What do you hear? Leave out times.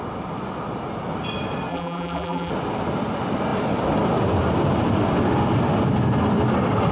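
HTM city tram running past on street track.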